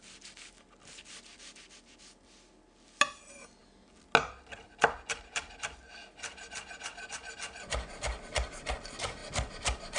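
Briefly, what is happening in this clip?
Chef's knife slicing and mincing a shallot on a wooden cutting board.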